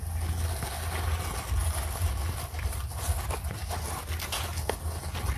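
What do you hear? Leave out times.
Plastic dustpan scraping and grinding over sandy dirt as it is pushed along by its long handle, with scattered small clicks of grit.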